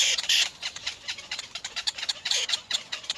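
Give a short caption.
Little egret chicks giving rapid ticking begging calls at the nest, a fast run of clicks that goes on throughout and swells a little now and then.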